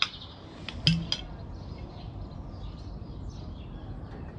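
Three sharp clinks of a glass bottle being handled in the first second and a half, then faint birdsong chirping.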